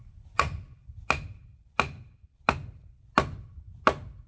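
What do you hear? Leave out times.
Wooden mallet knocking a round log rung into the side rail of a log ladder.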